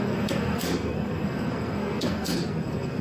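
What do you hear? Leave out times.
Hammer tapping a small hot-cut chisel into a steel workpiece held in a bench vise, cutting in a mouth line: about eight sharp strikes at irregular intervals, a few louder than the rest, over a steady background hum.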